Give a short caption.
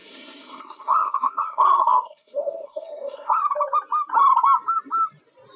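Zebra doves (perkutut) cooing: repeated short phrases of quick, rolling coo notes.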